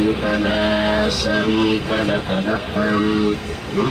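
A man chanting into a microphone over the bus's loudspeakers, in long held notes with short breaks between phrases, over the low rumble of the bus engine.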